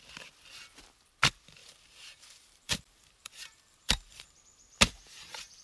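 A shovel blade is driven into forest soil in five sharp chopping strikes, about one to one and a half seconds apart, each followed by a short rustle of earth, as it cuts through roots while digging out a deep metal-detector signal.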